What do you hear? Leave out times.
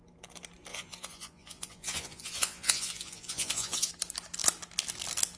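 Foil Pokémon booster pack being torn open and crinkled by hand.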